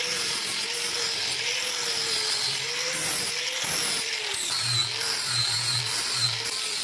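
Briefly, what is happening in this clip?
Handheld angle grinder cutting and grinding steel: a steady motor whine under a harsh grinding rasp, its pitch wavering as the disc is pressed into the metal.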